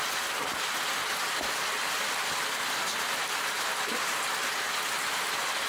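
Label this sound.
rain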